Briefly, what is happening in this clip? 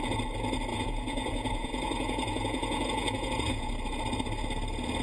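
ATV engine running continuously, its revs rising and falling as the throttle changes.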